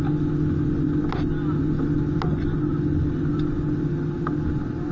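Steady low hum and rumble inside the cabin of an Airbus A320 on the ground after landing, with two sharp clicks about a second apart.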